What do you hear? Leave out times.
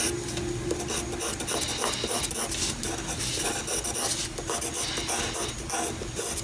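Pencil scratching across drawing paper in runs of quick, short sketching strokes, with quieter stretches between them.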